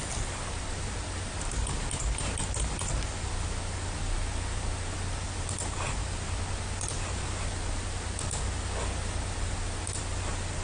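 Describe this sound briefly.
Irregular clicks of a computer mouse and keyboard being worked, over a steady low hum.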